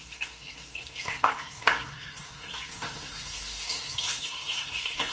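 Paneer cubes shallow-frying in hot oil in a nonstick pan: a steady sizzle with crackles, and a few sharp clicks as a steel spatula turns them against the pan.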